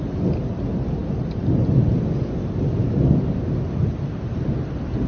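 Thunder rumbling, swelling about two seconds in and again about a second later.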